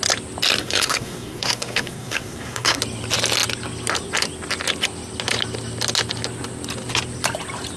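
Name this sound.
simmering pot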